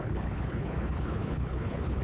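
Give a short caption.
Motorbike engine running steadily while riding, with wind rushing over the microphone.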